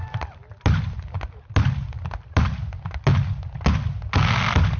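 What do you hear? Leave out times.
Loud professional fireworks finale.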